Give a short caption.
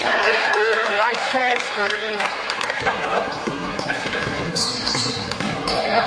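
Basketball game sounds in a gym: the ball bouncing on the hardwood floor, with sneakers squeaking and the voices of players and spectators echoing around the hall.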